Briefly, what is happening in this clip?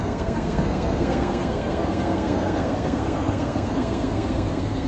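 Diesel locomotives on the move: a Class 33 'Crompton' with its Sulzer eight-cylinder engine and two Class 35 'Hymeks' with Maybach sixteen-cylinder engines, running as they pass slowly close by. Steady engine noise.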